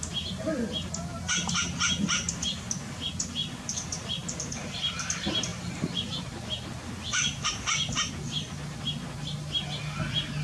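Western gray squirrel barking: short, sharp calls repeated about three times a second, with two louder, faster runs of barks, about a second in and again about seven seconds in.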